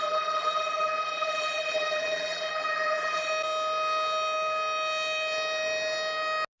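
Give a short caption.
Ship's machinery space CO2 alarm siren.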